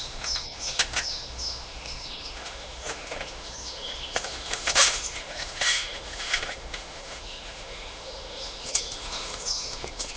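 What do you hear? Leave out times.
Forest birds singing in short falling phrases.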